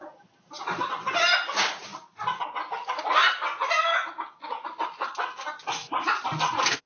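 Chickens clucking, coming over the video call's audio.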